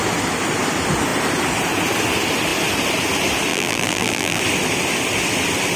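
Fast river water rushing and splashing over rocks in a steady white-water rush, turning a little hissier about one and a half seconds in.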